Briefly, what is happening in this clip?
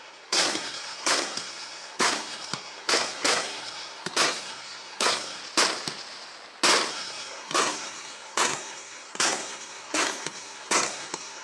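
Aerial fireworks display.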